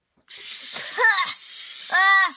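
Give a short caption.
A boy sputtering and coughing after a spoonful of ground cinnamon, with scuffling as he hurries off.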